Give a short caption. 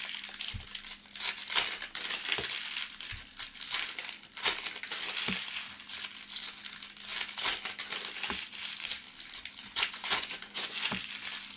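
Trading-card pack wrappers being torn open and crinkled by hand, a dense, irregular stream of crackles and rips throughout. A faint steady low hum lies underneath.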